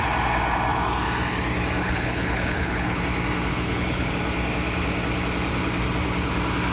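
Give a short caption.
Heavy vehicle engine idling steadily, a low even hum.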